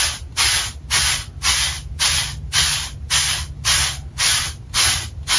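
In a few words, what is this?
hair brush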